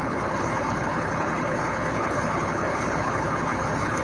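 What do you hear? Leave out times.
Tractor engine running at a steady speed as the tractor drives, holding an even, unchanging pitch.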